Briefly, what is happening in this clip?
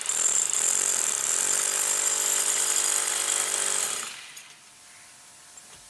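Electric hammer drill boring into a plastered wall, in three long runs with short pauses between, its motor whining steadily under load.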